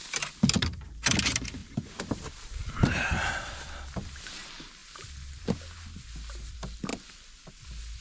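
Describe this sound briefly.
Knocks and clicks of gear being handled in a small open boat.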